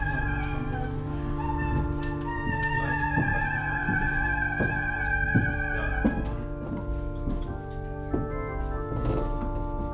cologne, kleiner griechenmarkt, a-musik
aufnahme anlässlich des la paloma spezials
im plattenladden der a-musik
project: social ambiences/ listen to the people - in & outdoor nearfield recordings